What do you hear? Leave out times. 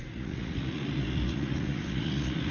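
An engine running steadily, with scattered knocks and taps of masonry work.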